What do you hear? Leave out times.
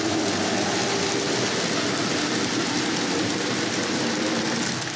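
N gauge model trains running on the layout: a steady rolling rumble of small wheels on track with a faint wavering motor whine.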